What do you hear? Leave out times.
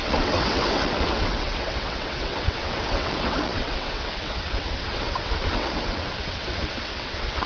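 River waves washing and lapping onto a sandy bank, with wind rumbling on the microphone.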